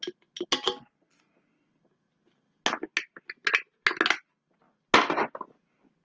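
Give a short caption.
Crinkling, crunching handling noise in four separate bursts of quick crackles, with silent gaps between them.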